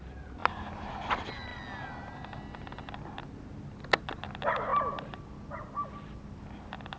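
Sharp clicks and small ticks from fishing tackle being handled while a lure is changed to a popper, three clicks standing out. Short, faint animal calls come in between, loudest about four and a half seconds in.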